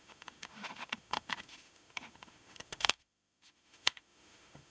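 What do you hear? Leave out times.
Handling noise: scattered light clicks and rustles.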